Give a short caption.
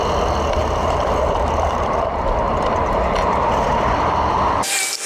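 Wind rumbling on the microphone of a bicycle-mounted camera, with road and city traffic noise while riding, and a few sharp clicks.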